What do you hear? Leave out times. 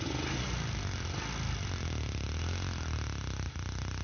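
Small single-cylinder motorcycle engine (a Chinese self-start engine) running with its spark plug cap pulled off and the ignition lead held near the plug.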